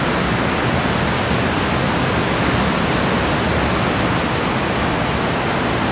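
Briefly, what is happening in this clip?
Sea surf heard as a steady, even wash of noise, with no single wave standing out.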